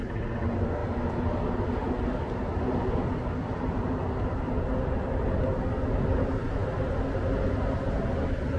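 Inside a Montreal Azur metro car running on rubber tyres between stations: a steady, loud rumble with a low, even motor hum.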